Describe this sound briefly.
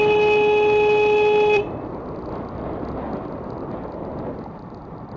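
A scooter horn honked repeatedly over the steady wind and road noise of riding.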